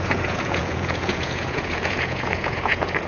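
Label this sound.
SUV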